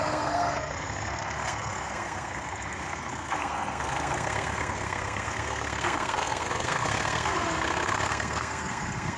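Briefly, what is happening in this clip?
Tractor diesel engine running under load as its front-end loader works dirt.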